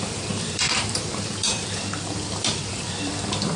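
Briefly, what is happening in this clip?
Samosas deep-frying in a steel kadai of oil, a faint steady sizzle.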